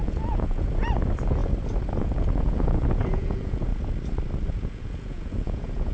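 A vehicle driving on a paved road, heard from on board: a steady low rumble of engine and tyres with small rattles, and a few short high-pitched sounds about a second in.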